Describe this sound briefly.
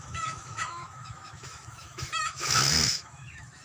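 Farm fowl clucking and calling several times over a low steady rumble from an old stationary diesel engine.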